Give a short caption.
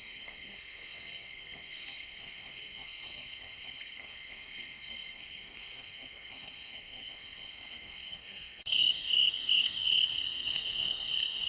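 Night-time chorus of crickets and other singing insects.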